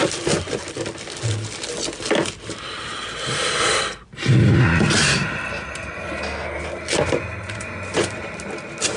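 Foil booster packs and small paper name labels handled and pressed onto a card playmat: crinkling and rustling with a few sharp clicks, and a denser stretch of rustling about halfway through.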